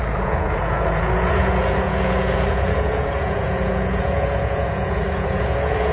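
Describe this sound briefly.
A heavy off-road vehicle's engine running steadily under load while pulling on a tow rope.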